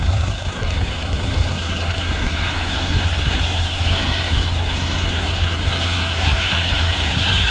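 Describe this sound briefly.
Small hatchback's engine running at low speed while the car maneuvers slowly into a parking space, heard from outside the car as a steady low hum.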